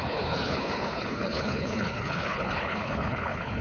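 Two jet aircraft flying past low in formation, their engine noise steady and loud, with a falling pitch at the start as they go by.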